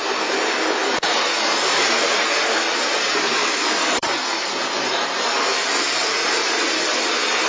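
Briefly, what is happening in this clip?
Hornby OO gauge Class 37 diesel model running on its track: a steady whirring hiss from the motor and wheels, with a few clicks over the rail joints.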